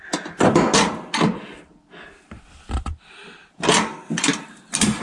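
Craftsman lawn tractor's deck-height lever being worked by hand in its slot, giving a string of sharp metal clicks and clunks as it drops into the notches freshly cut in the steel plate.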